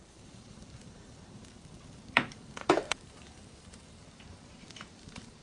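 Cooking at a wood-fired stove: a few sharp clicks and knocks near the middle over a faint, steady background hiss, with lighter ticks later.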